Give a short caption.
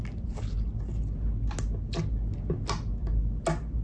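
Clear glitter slime being stretched, folded and pressed by hand, giving irregular sticky clicks and pops, a few of them sharper and louder.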